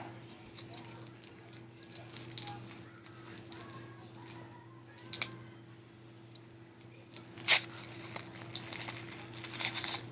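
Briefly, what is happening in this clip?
Small plastic toy packaging handled and picked open by hand: scattered crinkles and light plastic clicks.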